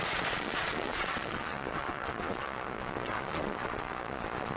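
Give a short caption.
Road and drivetrain noise inside the cabin of a moving full-size Jeep Wagoneer: a steady rushing din thick with small crackling knocks and rattles, its hiss swelling and easing a few times.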